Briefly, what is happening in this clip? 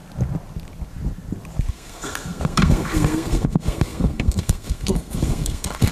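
Irregular knocks, thumps and scrapes of a handheld camera being handled and moved as someone squeezes through a narrow dirt opening over loose timber and debris.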